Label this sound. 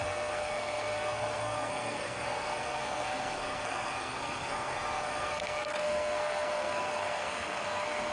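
mechanical hum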